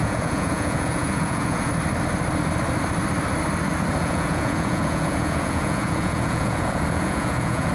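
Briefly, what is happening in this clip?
Eurocopter EC-145 helicopter's twin turboshaft engines running on the ground with the main and tail rotors turning: a steady rotor and engine rush with a thin high turbine whine that creeps slightly upward in pitch.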